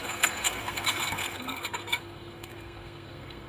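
Light, rapid clinks and ticks of a small glass bowl knocking against the rim of a glass mixing bowl as powdered sugar is shaken out of it, a dozen or so over about two seconds, then they stop.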